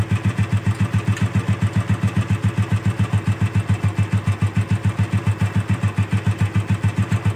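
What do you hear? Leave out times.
Royal Enfield Bullet 350's single-cylinder four-stroke engine idling steadily with an even, rhythmic beat, run so that oil flow up to the rockers can be checked.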